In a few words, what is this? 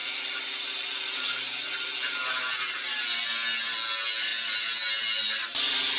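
angle grinder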